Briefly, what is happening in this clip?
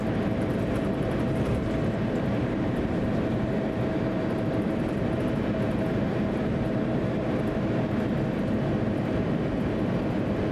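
Steady cabin noise of an Airbus A350-900 taxiing, its Rolls-Royce Trent XWB engines at idle.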